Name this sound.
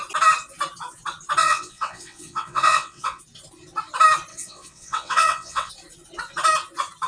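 chicken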